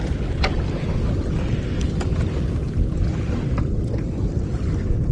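Wind buffeting the microphone, a steady low rumble, with a few light clicks scattered through it.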